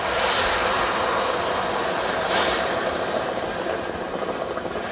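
Red wine poured into a hot pot of browned lamb, hissing and sizzling hard as it hits the hot pan and deglazes it. The hiss surges again about two and a half seconds in, then slowly dies down.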